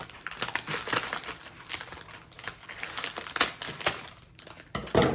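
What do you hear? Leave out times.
Plastic sweets bag crinkling and crackling as it is handled and cut open with scissors.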